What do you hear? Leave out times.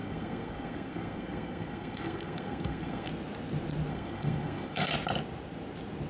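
Scissors and a paper sticker roll being handled: scattered small clicks and paper rustles over a faint steady background.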